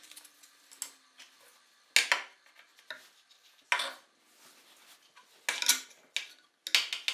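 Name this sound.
table saw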